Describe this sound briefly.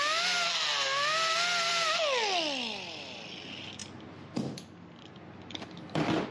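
Right-angle air sander with a sanding disc grinding the head off a steel rivet on a vent-window frame: a loud high whine whose pitch dips again and again as the disc is pressed into the rivet.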